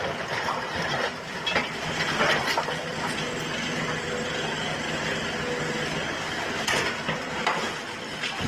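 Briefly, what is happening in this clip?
SANY hydraulic excavator's diesel engine running steadily under load while its bucket digs into and lifts broken stone, with rock knocking and clattering against the steel bucket and into the dump truck's body.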